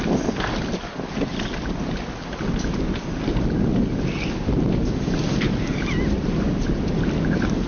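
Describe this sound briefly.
Wind buffeting the microphone, a rumbling noise that rises and falls in gusts.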